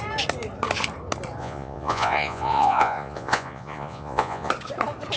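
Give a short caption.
Pickleball paddles striking the hollow plastic ball: many sharp pocks at irregular intervals, with people talking in the background.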